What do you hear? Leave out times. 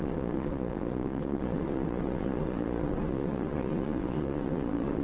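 Steady cabin drone of an Airbus A320-family jet airliner in flight.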